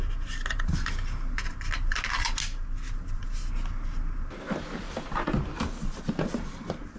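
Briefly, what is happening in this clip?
A compact semi-automatic pistol being handled: small clicks and rattles of its slide and controls.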